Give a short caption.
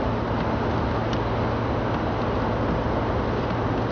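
Steady drone of a small car's engine and tyres running through slush on the road, heard from inside the cabin.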